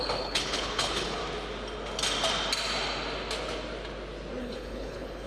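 Metal weight plates being loaded onto a barbell: a run of sharp clanks and knocks, some leaving a high ringing, as plates slide onto the bar sleeve and strike the plates already on it. The clanks come in a cluster a couple of seconds in, with single knocks earlier and near the end.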